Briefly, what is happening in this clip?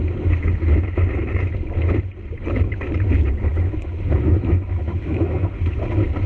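Whitewater rushing and splashing over a surfboard-mounted action camera as the board moves through the surf, with wind buffeting the microphone and a heavy low rumble.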